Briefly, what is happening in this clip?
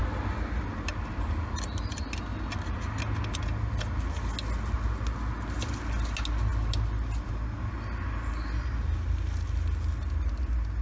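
Small metal clicks, taps and scrapes of a T25 Torx screwdriver being worked onto the captive screw of a crankshaft position sensor, over a low steady rumble.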